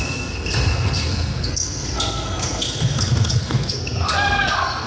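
A basketball being dribbled and bouncing on a hardwood gym floor, with sneakers squeaking sharply on the court as players run and cut.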